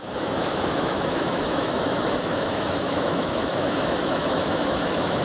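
Waterfall pouring into a pool, a steady rushing of water.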